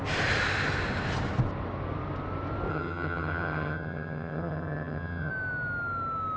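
Police siren wailing: one slow tone that rises for about three seconds, then falls away slowly, over a steady low rumble. Before it starts, a short burst of noise and a sharp knock about one and a half seconds in.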